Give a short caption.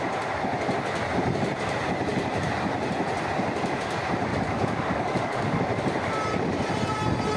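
Train horn sounding two long blasts.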